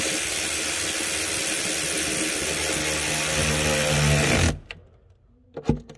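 Cordless power tool spinning a bolt down, running steadily for about four and a half seconds before stopping abruptly. A few light clicks and knocks follow near the end.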